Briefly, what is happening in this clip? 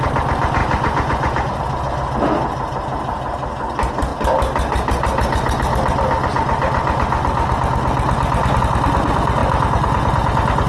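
Small Kramer tractor's diesel engine running with a steady fast chug.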